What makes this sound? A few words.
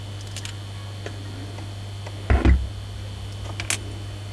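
electric drill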